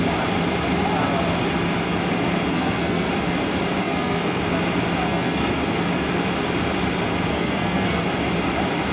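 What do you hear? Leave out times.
Cabin noise of a Boeing 737-800 taxiing at low thrust, heard from inside the cabin at a window seat: its CFM56-7B turbofans run at a steady idle with an even rushing noise and a steady low hum, with no spool-up.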